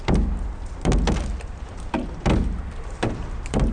Piatkowo District, Poznan
melting snow dripping on plastic roof